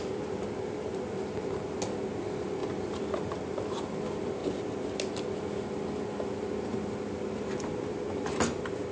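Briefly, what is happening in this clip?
Unpacking handling: scattered light knocks and taps as a metal-cased network switch, its power cable and foam packaging are moved about and set down on a table, over a steady background hum.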